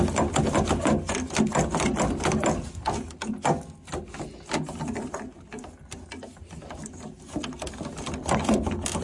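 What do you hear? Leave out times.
Plastic flow manifold of a Worcester Bosch combi boiler being wiggled and pulled free of the boiler's pipework and chassis by hand.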